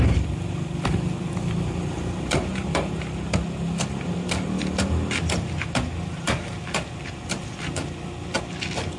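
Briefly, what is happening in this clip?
Puppies suckling from their mother: a scatter of short wet smacking clicks at an irregular pace.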